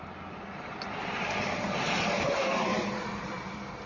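Traffic noise heard from inside a car: a vehicle passing close by, its rush swelling to a peak a little past halfway and fading again, over a steady low hum.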